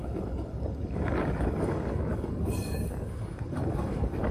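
Double-stack intermodal freight train rolling past, a steady rumble of steel wheels on rail with wind buffeting the microphone, and a brief high squeal about three seconds in.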